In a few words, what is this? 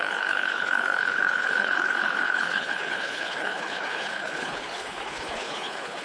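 frog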